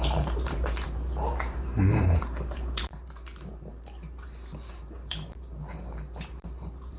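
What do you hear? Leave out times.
Close-up mouth sounds of a person chewing a chewy egg tart, mixed with a pug's snorting, snuffling breaths.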